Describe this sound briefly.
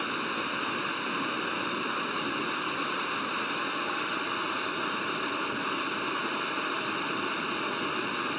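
Small canister gas stove burning under a titanium mug: a steady, even hiss of the burner flame.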